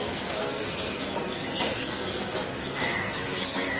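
Many birds chirping at once, a dense chatter of short falling calls, over a steady background din.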